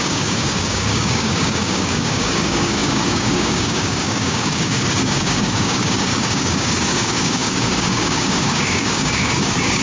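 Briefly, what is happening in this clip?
Steady heavy din of stone crusher plant machinery and conveyors with a telehandler's diesel engine working under it as it loads crushed stone.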